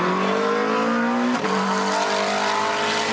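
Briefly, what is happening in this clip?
GT3 race car engines at full throttle, their notes climbing steeply as the cars accelerate.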